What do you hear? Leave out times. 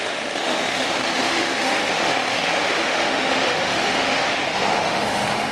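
Several Citroën 2CV cross racing cars running hard on a dirt track, their air-cooled flat-twin engines buzzing at high revs together.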